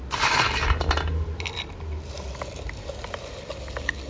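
Hand-cranked meat grinder crushing walnuts into meal: a burst of crunching about half a second in, then scattered small metallic clicks as the handle keeps turning.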